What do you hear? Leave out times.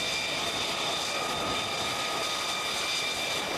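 F-35C's single turbofan jet engine running at idle on the flight deck: loud, steady engine noise with a high whine that holds one pitch.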